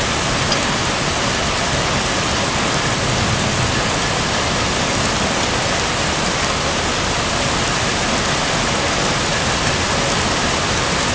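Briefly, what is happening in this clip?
Heavy rain pouring steadily.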